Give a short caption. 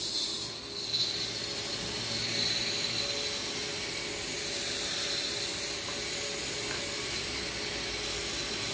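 A power cutter grinding into the road surface, a steady high-pitched grinding whine whose tone shifts several times as the blade works the cut.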